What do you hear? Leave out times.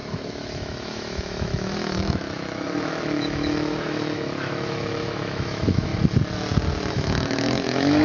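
Wrong Way RC Slide 58 aerobatic model airplane flying, its motor and propeller buzzing and swinging up and down in pitch as the throttle changes and the plane passes.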